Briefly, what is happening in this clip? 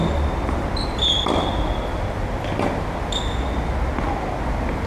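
Tennis ball struck by rackets and bouncing on the court.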